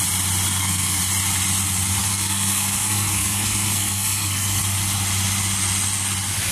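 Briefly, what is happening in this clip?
Diesel engines of Hino dump trucks running under load as they drive past close by, a low steady drone with no break in it.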